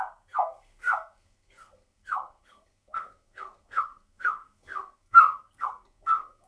Sound effects > Human sounds and actions
Alien - Cheer 5 Whistling Chirp
alternate, experimental, FR-AV2, individual, indoor, NT5, original, single, weird, XY